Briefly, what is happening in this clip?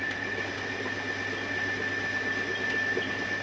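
Homemade foundry sand mixer running, its rotating pan churning green sand and coal dust past the plough. Steady machine noise with a constant high whine and faint, light ticks throughout.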